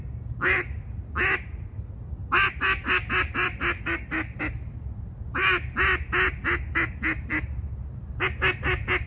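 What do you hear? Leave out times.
Black River "Black Monster" keyhole duck call blown in runs of quacks, each run of about ten to a dozen quacks dropping in loudness.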